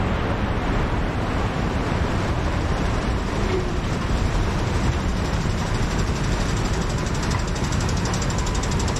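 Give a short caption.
Steady, loud street traffic noise: a continuous din of road vehicles.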